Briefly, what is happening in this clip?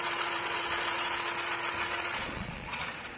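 Small DC gear motors of a toy car spinning its wheels in the air: a faint whine rises in pitch.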